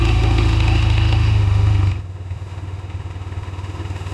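Old flatbed truck's engine running loud and close as the truck moves slowly past. About two seconds in it drops suddenly to a quieter, even running.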